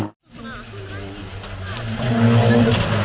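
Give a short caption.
Several rally cars driven hard on a gravel stage, among them a Mitsubishi Lancer Evolution and a Subaru Impreza with turbocharged four-cylinder engines: each engine revs high, drops and climbs again through gear changes as the car slides past.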